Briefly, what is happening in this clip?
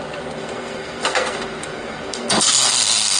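MIG welder tack-welding steel.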